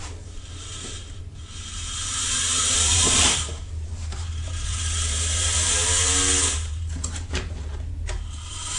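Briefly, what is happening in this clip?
Small electric drive motors and gearboxes of an RC model Cat compactor run under radio control, whining up and down in pitch several times as the throttle is worked.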